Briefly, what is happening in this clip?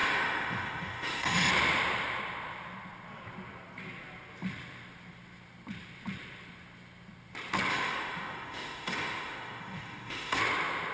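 Squash rallies in an enclosed court.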